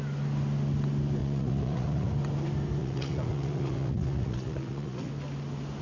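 A steady low mechanical hum, like an engine running nearby, with a brief thump about three and a half seconds in.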